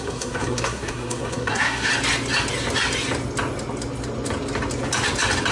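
Wire whisk beating a thick cheese sauce in a pan: a quick, uneven run of light clicks and scrapes of the wires against the pan, about three or four a second.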